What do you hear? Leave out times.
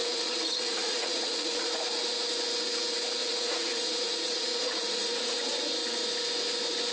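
Compressed-air spray gun hissing as it sprays sanding sealer onto teak boards, over a steady hum.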